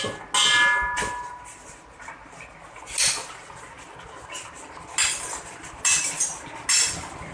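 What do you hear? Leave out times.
Metal spatula knocking and scraping against a stainless-steel wok while stirring cassava leaves.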